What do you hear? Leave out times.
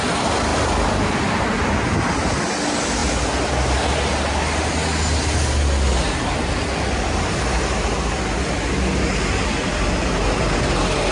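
Steady outdoor rushing noise with an uneven low rumble, of the wind-and-traffic kind.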